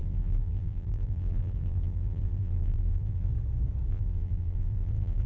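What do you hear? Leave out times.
A car driving along an unpaved dirt road: a steady low rumble of engine and tyres on the dirt surface.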